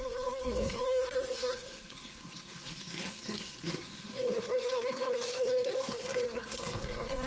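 Disc brakes of an off-road wheelchair squealing in a steady high whistle, once until about one and a half seconds in and again from about halfway to near the end, over the rattle of the wheels on a stony trail.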